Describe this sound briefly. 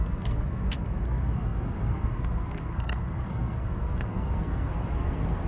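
A cat crunching dry kibble from a steel dish: small, sharp, irregular clicks.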